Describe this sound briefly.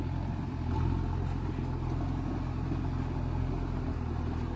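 JCB 3DX backhoe loader's diesel engine running under changing load, its revs rising and falling as the machine works, with a few short knocks.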